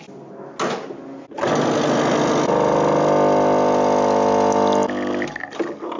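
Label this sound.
espresso machine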